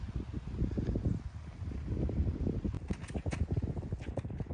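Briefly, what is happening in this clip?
Gusty wind buffeting the microphone, a rumble that rises and falls in gusts over a steady hiss.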